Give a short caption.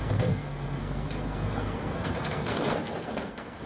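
Handling noises as a chainsaw is refuelled.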